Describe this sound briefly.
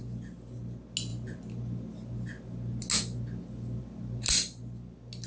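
Ganzo Adimanti Neformat frame-lock folding knife on ball bearings being flipped open and snapped shut.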